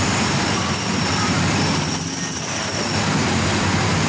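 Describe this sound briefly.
Small gasoline engines of Autopia ride cars idling and creeping forward in a queue, a steady low running sound.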